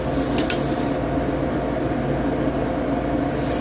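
Steady low background hum of the workshop, with a couple of faint metallic clicks a little over half a second in as steel calipers are set against the cast-iron exhaust port.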